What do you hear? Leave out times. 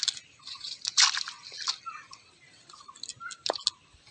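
A wet nylon cast net with lead sinkers crunching and crackling as hands pick through it, with scattered clicks.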